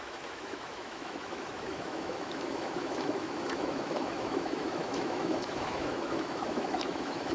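Steady rush of water running over the rocks of a shallow mountain stream, growing a little louder after a couple of seconds, with a few light clicks on top.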